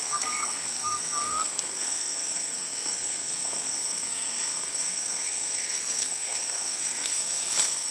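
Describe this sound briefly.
Forest ambience.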